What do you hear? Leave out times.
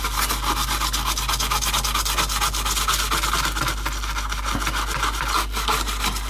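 A small bristle brush scrubbing dirt out of the slots of a transistor radio's plastic grille.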